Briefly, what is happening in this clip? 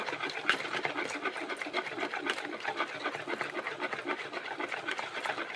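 A utensil beating eggs fast in a plastic mixing bowl: a steady, quick scraping rhythm with sharp clicks against the bowl. The eggs are being stirred fast while hot boiled honey is poured in a thin stream, to keep them from scrambling.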